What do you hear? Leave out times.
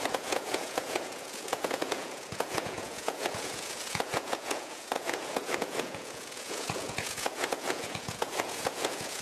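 Brocade Crown display fireworks cake firing shot after shot in rapid succession: launches and bursting shells follow each other closely.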